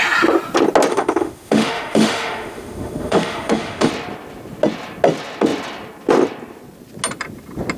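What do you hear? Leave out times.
Metal hardware clanking and knocking at irregular intervals, a dozen or so sharp knocks, a few ringing briefly. The sounds come from steel dock hardware couplers and nuts being fitted by hand to a galvanized boat motor bracket.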